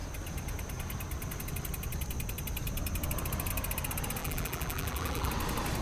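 Thrill Ravage mountain bike rolling over the steel-plate deck of a suspension bridge: a steady low rumble from the knobby tyres on the metal plates, with a rapid, even ticking through the middle of the ride.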